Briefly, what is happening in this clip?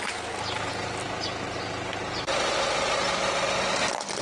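Car engine idling, with two bursts of plastic cracking and snapping as a car tyre rolls over plastic toys.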